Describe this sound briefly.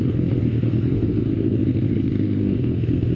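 Motorcycle engine heard from the rider's seat, pulling up through the gears with the pitch rising and dropping at each shift, easing off.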